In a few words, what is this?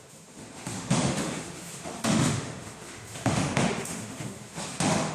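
body falls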